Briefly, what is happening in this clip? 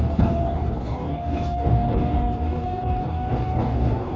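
Inside a JR Kakogawa Line electric train pulling away: the traction motor's whine climbs slowly in pitch as the train gathers speed, over the rumble of the car.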